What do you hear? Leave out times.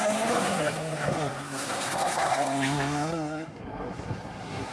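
Rally cars passing at full racing speed, one after another in about four short passes. The engines rev hard, their pitch rising and falling through gear changes, with tyre noise on the tarmac.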